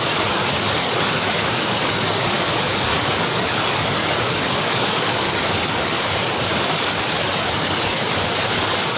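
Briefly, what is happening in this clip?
Waterfall rushing: a strong, steady noise of falling water that does not change.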